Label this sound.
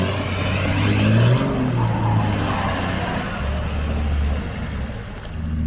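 SUV engine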